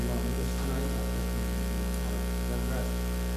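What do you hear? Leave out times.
Steady electrical mains hum on the audio feed, with faint voices far from the microphone.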